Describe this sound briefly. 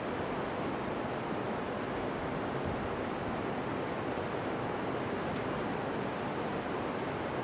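Glacial meltwater of the Carbon River rushing steadily: an even, unbroken hiss of water.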